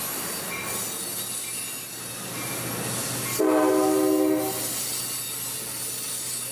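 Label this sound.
passenger train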